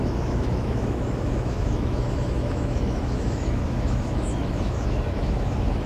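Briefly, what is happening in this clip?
Outdoor ambience: a steady low rumble with small birds chirping faintly above it.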